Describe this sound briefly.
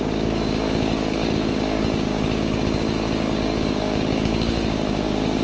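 Stihl chainsaw running and cutting through a wood block, held at a steady high speed for long stretches.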